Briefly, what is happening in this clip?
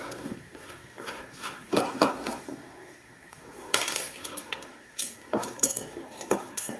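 Small screwdriver and fingers working on an opened hard drive's read/write head arm: irregular metallic clicks, scrapes and clinks of the tool, screws and parts against the drive's metal chassis.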